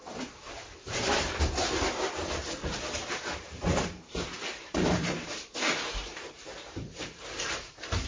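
Scuffing, scraping and crunching of someone clambering over loose rock and brushing against the rock walls of a narrow mine passage, irregular and uneven, with one sharp knock a little past halfway.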